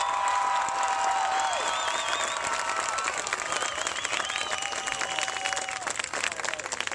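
Stadium crowd applauding and cheering: dense clapping with long whoops and shouts rising and falling above it.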